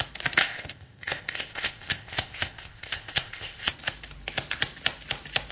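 Rapid, irregular clicking and tapping, several sharp clicks a second.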